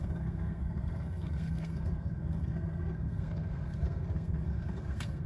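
Boat engine idling with a steady low hum, and a couple of short sharp clicks near the end.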